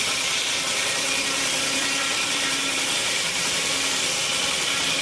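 An old 1940s circular sawmill running steadily, its large circular saw blade spinning while the log carriage carries a slab toward it.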